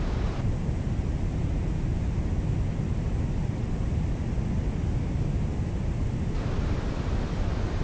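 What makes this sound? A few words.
pink noise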